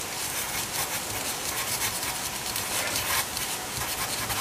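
Pencil writing on paper: faint scratching strokes of the graphite as letters are written by hand, with a light tap right at the start.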